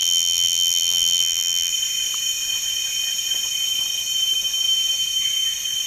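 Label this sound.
insects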